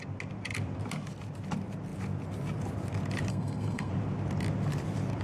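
Screwdriver tightening the silver terminal screw of a GFCI outlet down on the white neutral wire. Small sharp metallic clicks and scrapes, thickest in the first two seconds, then a few more scattered clicks.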